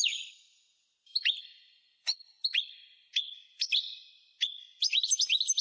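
A songbird singing: clear, separate chirps and downward-sweeping whistled notes with short pauses between them, then a quick run of notes near the end.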